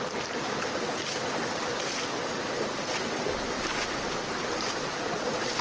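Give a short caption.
Shallow rocky stream running with a steady rush of water.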